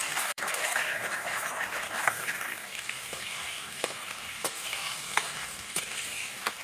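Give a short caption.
Gulab jamun dough balls sizzling as they deep-fry in hot oil, with the clicks of a slotted metal spoon against the pan.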